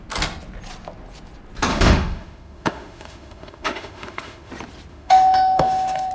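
Rustling and knocks of a backpack being handled, the loudest a short rustling thump about one and a half seconds in. About two-thirds of the way through a doorbell chimes, one ringing tone that fades away slowly: a visitor at the door.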